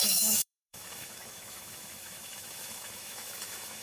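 Chicken kosha simmering in a steel wok over a wood fire: a faint, steady bubbling hiss. It comes after a brief voice and a short dropout to silence just under half a second in.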